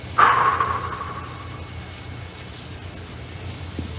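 A single sudden crash about half a second in that rings away over a second and a half, over a steady low hum.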